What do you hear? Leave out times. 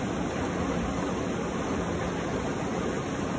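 Steady, unbroken rush of flowing water.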